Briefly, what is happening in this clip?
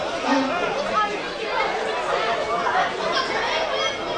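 Many children's voices calling and shouting over one another on a football pitch, with no single voice standing out.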